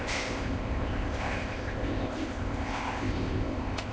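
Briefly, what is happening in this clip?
Ready-mix concrete truck running steadily as wet concrete slides down its chute, with occasional scrapes and knocks from shovels and screed boards working the concrete.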